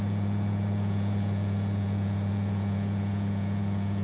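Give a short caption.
Gyrocopter's engine and pusher propeller heard from inside the cockpit.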